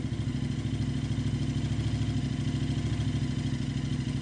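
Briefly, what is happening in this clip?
Royal Enfield Continental GT 650's parallel-twin engine with a Stinger 2-into-1 aftermarket exhaust: a click.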